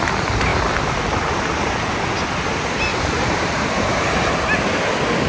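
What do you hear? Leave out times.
Steady wash of ocean surf with wind buffeting the microphone.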